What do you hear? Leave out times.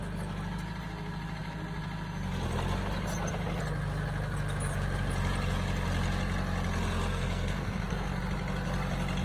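Komatsu D20P bulldozer's diesel engine running steadily. Its loudness shifts abruptly up and down several times.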